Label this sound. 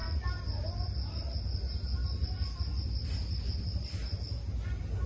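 insect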